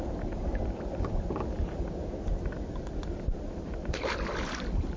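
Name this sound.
fish splashing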